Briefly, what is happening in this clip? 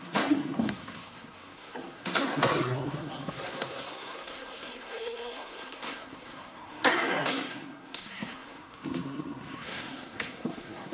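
A KONE EcoDisc gearless lift machine and its car: several sharp clunks and clicks from the lift equipment.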